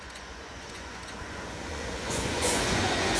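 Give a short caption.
GBRf Class 66 diesel locomotive, an EMD two-stroke V12, running light engine. It grows steadily louder as it approaches.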